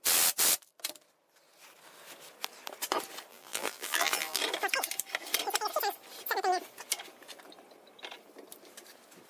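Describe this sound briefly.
Metal tools and parts clinking, knocking and scraping as a bearing puller is worked on a Yamaha 701 two-stroke crankshaft to pull off its big-end bearing.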